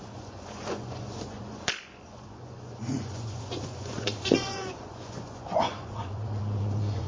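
A Belgian Malinois puppy crying out during rough play: a short, high-pitched cry that falls in pitch about four and a half seconds in, among scuffling and a few sharp knocks, over a steady low hum.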